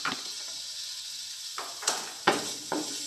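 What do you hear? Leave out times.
Chopped garlic sizzling in hot olive oil in a stainless steel pot, with a steady hiss. A wooden spoon stirs and scrapes against the pot in irregular strokes and knocks.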